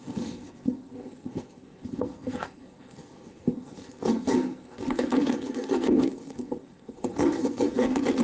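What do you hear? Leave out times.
Chef's knife chopping strips of peeled winter melon into cubes.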